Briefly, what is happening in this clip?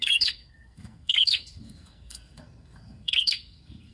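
A prenjak calling.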